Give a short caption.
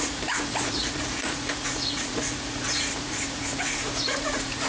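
A cotton bud rubbing and scrubbing on a small metal lens mount ring.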